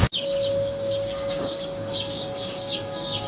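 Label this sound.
engine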